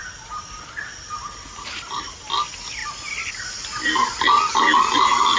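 Monkeys calling: a jumble of short, high squeaks and chirps that grows louder and denser about three and a half seconds in.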